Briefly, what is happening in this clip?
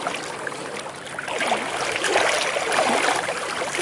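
River water lapping and rippling at the shoreline, a wash that keeps rising and falling in loudness.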